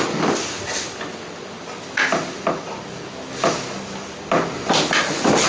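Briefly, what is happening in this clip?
Irregular handling noises, short clicks, knocks and rustles, as a heated wax applicator gun is picked up and worked along a leg during waxing.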